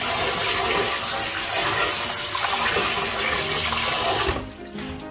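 Kitchen faucet running hard into a stainless colander in a steel sink while hands rub and rinse a raw octopus under the stream. The rush of water cuts off about four seconds in, leaving a few small splashes and drips.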